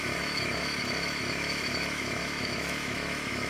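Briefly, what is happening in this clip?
A motor or engine running steadily, with a regular throb beneath a high whine.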